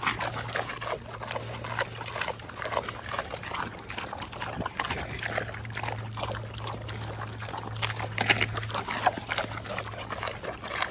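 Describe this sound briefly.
A pig and a wild boar eating fruit: continuous wet chewing, crunching and smacking, with a steady low hum underneath.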